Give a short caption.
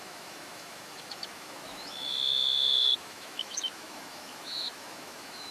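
Ashy-crowned sparrow-lark singing.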